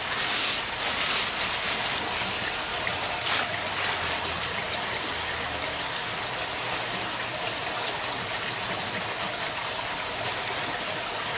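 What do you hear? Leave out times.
Water from the pump splashing and trickling steadily into an aquaponics grow bed of lava rock, with a few clinks of rock being shifted by hand.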